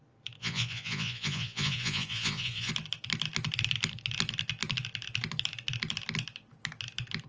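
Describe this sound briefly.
Geonworks Frog Mini custom mechanical keyboard being typed on quickly and continuously: lubed DK Iced Latte switches in an aluminium plate under GMK Dualshot keycaps, giving a dense run of keystrokes.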